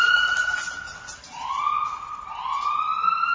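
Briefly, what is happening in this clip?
Siren-like whoops.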